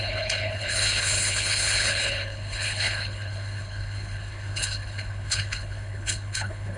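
Steady low electrical hum with a high hiss from Sony BVW-35 Betacam tape playback equipment running into an old Sony TV monitor. A few light clicks come in the second half.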